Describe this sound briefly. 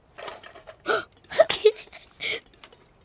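A few brief wordless voice sounds, short and bending in pitch, among scattered soft clicks and rustles.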